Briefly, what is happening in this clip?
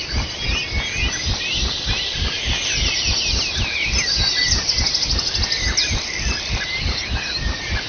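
Birds chirping and singing in repeated bursts over a dense, steady low pulsing rumble.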